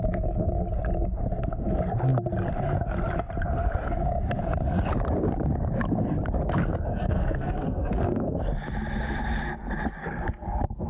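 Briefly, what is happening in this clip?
Wind buffeting the microphone in a heavy low rumble, with water sloshing and splashing around a paddle board.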